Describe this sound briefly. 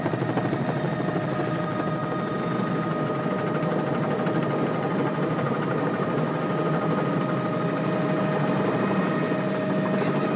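Helicopter in flight heard from inside the cabin: the loud, steady drone of rotor and engine, with a few thin, steady high whining tones over it.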